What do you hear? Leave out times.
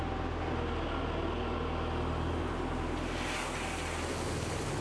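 DSSH-LTI-30 double-shaft shredder running with a steady low machine hum.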